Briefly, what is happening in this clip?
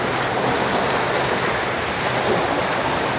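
Small Gulf waves washing onto the sand in a steady hiss of surf.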